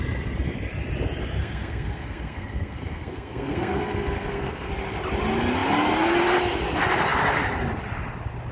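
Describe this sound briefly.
Cars accelerating hard away along a road one after another.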